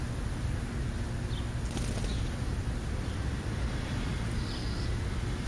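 Steady low outdoor rumble with a few faint, short high bird calls, and a brief flutter of wings about one and a half seconds in.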